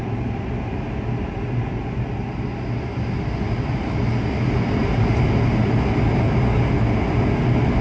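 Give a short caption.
Steady in-cabin noise of an Airbus A220 airliner heard from a window seat by the wing: the hum of its Pratt & Whitney PW1500G geared turbofans and rushing airflow over a low drone.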